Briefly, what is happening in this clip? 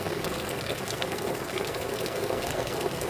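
Pouring rain, a steady hiss.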